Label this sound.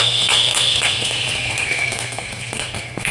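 finger snapping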